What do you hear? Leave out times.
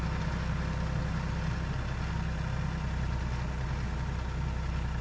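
Tractor engine running steadily while it pulls a middle buster plow through a potato row, with a faint steady whine over the engine's hum.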